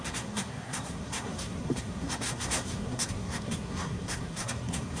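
Sharpie felt-tip marker writing block letters on paper: a quick, uneven run of short stroke sounds.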